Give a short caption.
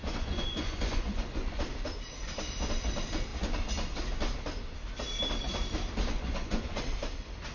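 Loaded Koki container freight wagons rolling past at speed: a heavy rumble with the clickety-clack of wheels over rail joints and a few brief high wheel squeals.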